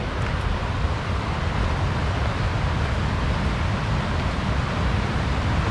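Steady rushing of a rocky river's shallow rapids, an even noise without breaks.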